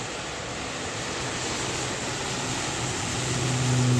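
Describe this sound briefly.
The twin turboprop engines of an ATR 72-500 airliner running as it moves along the runway, a steady propeller drone with a thin turbine whine on top.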